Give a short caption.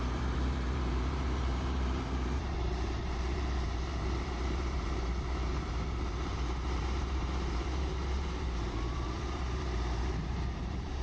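Sonalika Tiger tractor's diesel engine running steadily as it pulls a loaded trailer through deep paddy-field mud, with a strong low hum at a constant level.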